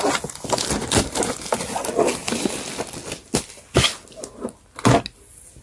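Cardboard and paper handling as a photobook box is opened and its inserts are moved: rustling, with several sharp taps and knocks. Right at the end a loud pitched sound begins, sliding down in pitch.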